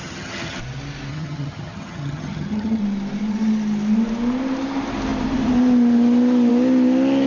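Lamborghini Aventador's V12 engine driving past: its note climbs, dips briefly about one and a half seconds in, then holds steady and grows louder, falling sharply in pitch just before the end.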